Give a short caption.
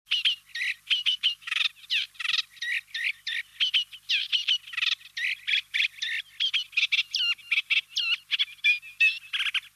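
Eurasian reed warbler singing.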